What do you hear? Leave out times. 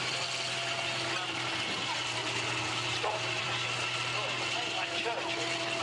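Tiger I tank's Maybach V12 petrol engine running steadily as the tank drives on its steel tracks, a constant low drone under the clatter of the tracks and running gear.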